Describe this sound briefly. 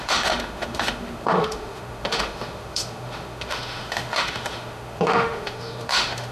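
Irregular small clicks and knocks of hard plastic and metal as a screwdriver works the battery-cover screw of a toy car, the cover comes off and AA batteries are pried out and set down on a table.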